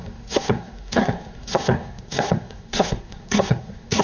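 Knife cutting sweet onions on a cutting board: an even rhythm of knife strokes striking the board, about two a second.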